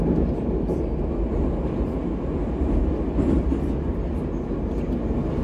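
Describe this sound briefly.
Moscow metro train running between stations, heard from inside the carriage: a loud, steady rumble with occasional faint clicks.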